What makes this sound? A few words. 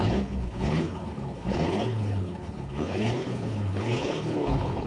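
car exhaust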